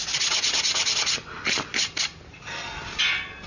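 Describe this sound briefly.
Rusty steel frame being scrubbed by hand with an abrasive, rapid back-and-forth rasping strokes.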